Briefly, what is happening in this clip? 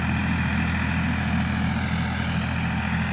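Sonalika DI-50 RX tractor's diesel engine running steadily under load while it pulls a rotavator through the soil.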